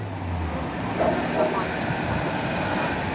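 A steady engine roar that swells over the first second and then holds.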